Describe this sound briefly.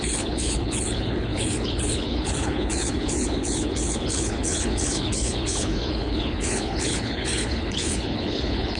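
Aerosol spray can hissing in many short bursts, with a few longer sprays, as a plastic license plate frame is coated.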